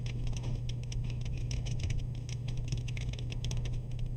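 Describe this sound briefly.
Computer keyboard being typed on: faint, rapid, irregular key clicks over a steady low hum.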